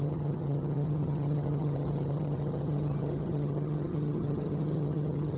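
Helicopter engine and rotor running steadily, heard from inside the cabin: a loud, even drone with a strong low hum.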